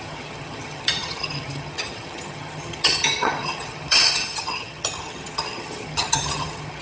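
Metal spoons clinking and scraping against ceramic plates and a bowl as people eat: a string of separate sharp clinks, the loudest about three and a half seconds in.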